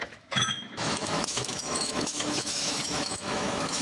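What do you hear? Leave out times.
Metalworking machinery working steel discs.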